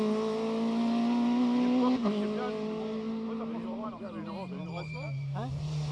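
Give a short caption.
Rally car engines on a tarmac special stage, revving up and dropping back again and again through gear changes.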